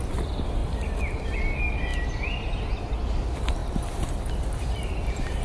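Footsteps crunching steadily on a gravel path, with a bird singing a few short chirping phrases in the background, about a second in.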